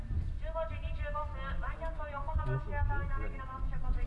tokyo, airport, bus transit
Inside the airport transit bus. First bus sound while driving, then a stop ans some announcement outside and then another announcement while driving again.
international city scapes - topographic field recordings and social ambiences